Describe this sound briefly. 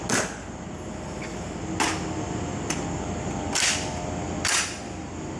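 Ceremonial guards' drill at the Tomb of the Unknown Soldier.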